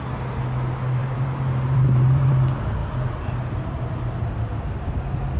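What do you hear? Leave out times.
Road traffic.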